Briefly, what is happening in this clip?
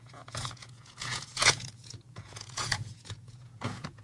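Trading card packaging being opened by hand: short, scattered bits of tearing and crinkling of wrapper and box.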